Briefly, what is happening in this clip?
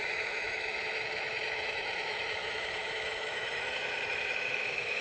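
Radio-controlled scale model wheel loader working: a steady whir of its motors and gears, rising and falling in pitch as it drives and moves the bucket, with a low hum that cuts in and out several times.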